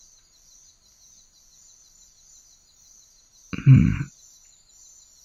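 A deep, growly male voice gives one short low "hmm" about four seconds in, over a faint, steady, high-pitched background ambience that pulses evenly.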